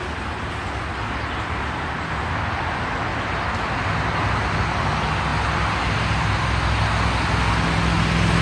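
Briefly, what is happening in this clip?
A car running: a steady engine hum with road noise that builds to a peak.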